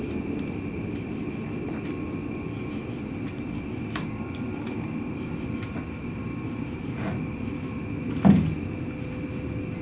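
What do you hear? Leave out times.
Scattered clicks and knocks of plastic and metal parts as a trigger assembly is fitted by hand into a DeWALT D51256 16-gauge finish nailer, a dozen or so in all. A steady low hum and a faint high whine run underneath.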